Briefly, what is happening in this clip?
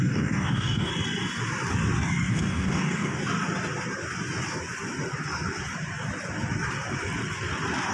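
A freight train of open wagons passing close by, its steel wheels rolling and clattering over the rails in a steady rumble.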